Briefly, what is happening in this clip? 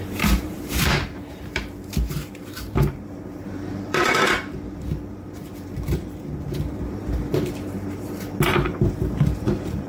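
Apples being cut on a wooden cutting board.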